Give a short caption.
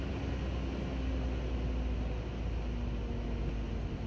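Volvo B7TL double-decker bus under way, heard on board: its six-cylinder diesel running with a low rumble and the steady whine that gives these buses their 'hoover' nickname. The whine holds a level pitch for about half the time.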